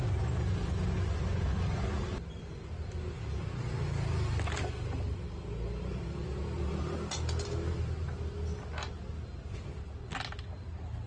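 Screwdriver and plastic car-door armrest being worked loose: a few sharp plastic clicks and knocks over a low background rumble.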